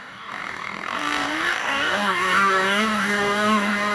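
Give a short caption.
KTM motocross bike's engine revving hard under acceleration.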